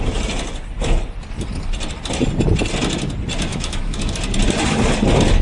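Car on the move, with rapid irregular clicking and rattling over a steady low road rumble.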